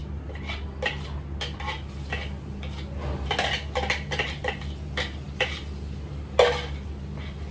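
A metal spoon clinking and scraping against bowls as chopped vegetables are scraped into dosa batter and stirred through it. The clinks are irregular, one or two a second, with a sharper clink near the end.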